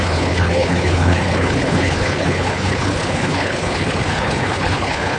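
Diesel passenger train standing at the platform, its engine idling with a steady low hum.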